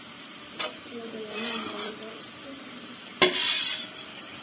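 Perforated metal skimmer knocking and scraping against an aluminium pot while boiled pasta is scooped out of the water. There is a light click about a second in and a sharp metallic clink with a short rattle near the middle of the back half.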